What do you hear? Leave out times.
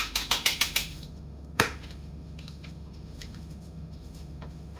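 Sharp clicks and taps of seasoning shakers being handled and shaken over a cooking pot.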